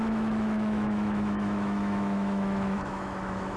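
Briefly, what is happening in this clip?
Ferrari 430 Scuderia's naturally aspirated 4.3-litre V8 heard from inside the cabin.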